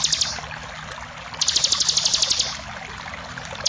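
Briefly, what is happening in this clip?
Bar-winged prinia (ciblek) singing its rapid, continuous 'ngebren' trill.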